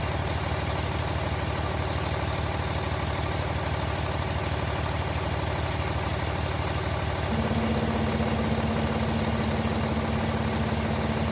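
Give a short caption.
2012 International MaxxForce 11 inline-six diesel engine idling steadily.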